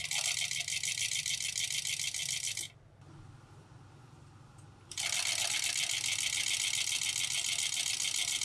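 Furrier's overedge sewing machine running fast, stitching in two runs with a fast, high rattle, stopping for about two seconds in between.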